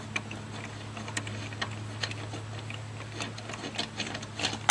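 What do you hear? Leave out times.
Socket ratchet clicking rapidly as it spins lug nuts off a pickup truck's wheel, over a steady low hum.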